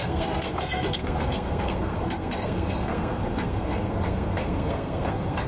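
Chicken karahi cooking on high gas burners: a steady roar of flame under the woks, with long metal ladles scraping and clinking against the steel karahi pans many times over.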